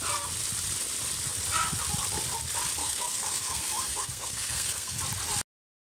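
Water running from a garden hose into a wheelbarrow and splashing as a hank of naturally dyed sheep's wool is rinsed and worked by hand in detergent water. The sound cuts off to silence about five and a half seconds in.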